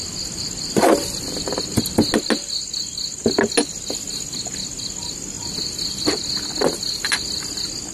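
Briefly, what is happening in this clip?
Crickets chirring steadily in two high continuous tones. Over them come scattered single knocks and three runs of rapid, even clinking, a spoon stirring in a small cup; these clinks are the loudest sounds.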